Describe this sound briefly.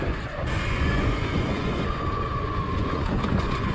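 Sur-Ron X electric dirt bike ridden fast on a dirt trail: steady wind rush over the handlebar-mounted camera and rumble from the knobby tyres, with a faint electric-drive whine rising and falling in pitch and scattered knocks and rattles from rocks and the bike.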